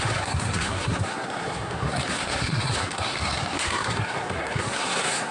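Rustling and handling noise as a parcel's wrapper is pulled open by hand, with low bumps of the phone being handled and a few brief sharp crinkles, the clearest about three and a half seconds in.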